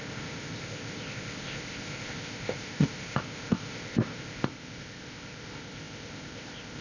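Six dull thuds in quick succession, about half a second apart, beginning a little under three seconds in, over a steady low hiss of outdoor background.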